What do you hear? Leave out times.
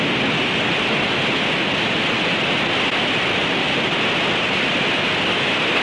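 Steady, even hiss like the background noise of an old recording, unchanging throughout, with no distinct splashes, voices or other events.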